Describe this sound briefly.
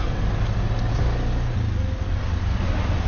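Tuk-tuk (auto-rickshaw) engine running steadily on the move, a low rumble mixed with road noise.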